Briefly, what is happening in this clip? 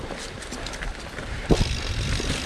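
Mountain bike ridden along a leafy dirt singletrack: tyres rolling over dirt and leaves with a steady low rumble, and frequent sharp clicks and rattles from the bike jolting over bumps and roots.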